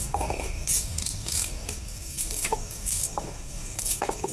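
Chunks of fresh coconut dropped by hand into a stainless steel mixer-grinder jar: scattered light clicks and taps, about eight spread unevenly.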